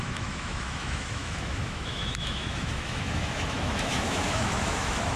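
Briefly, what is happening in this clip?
Gusty wind buffeting the microphone, a constant low rumble, over a steady hiss of rain and traffic on a wet road.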